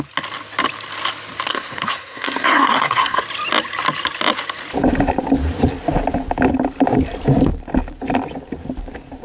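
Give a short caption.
Water lapping and splashing against a kayak's hull at the waterline, a dense irregular patter of small ticks and drips.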